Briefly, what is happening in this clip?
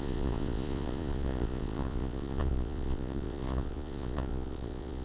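Steady low rumble of wind on the microphone.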